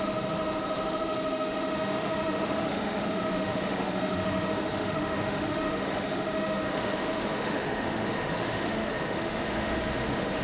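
Helicopter in flight, its turbine engine running steadily: a loud, even rush with a high steady whine on top.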